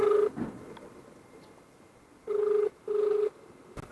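Phone ringback tone of an outgoing call, the line ringing but not yet answered. It is a low, steady double beep: one beep at the start, then a pair of short beeps with a brief gap about two and a half seconds in.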